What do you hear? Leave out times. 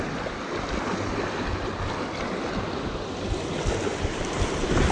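Rushing whitewater of a river rapid around an inflatable kayak, a steady wash of water noise with wind buffeting the microphone.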